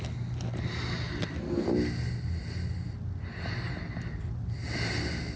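A person breathing close to the microphone, with one short voiced grunt about one and a half seconds in, over a low steady hum.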